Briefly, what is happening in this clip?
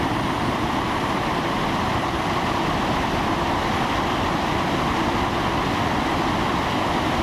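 Handmade turbojet engine with afterburner running on a test stand.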